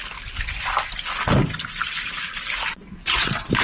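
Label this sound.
pouring water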